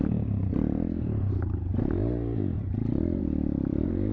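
Thumpstar 140cc pit bike's single-cylinder four-stroke engine running under way, the revs dipping and climbing again about one and a half seconds in and once more near the end.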